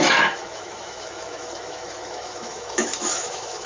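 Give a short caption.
Steel spoon stirring and scraping cauliflower curry in a stainless steel kadai, in scattered bursts of clinks and scrapes.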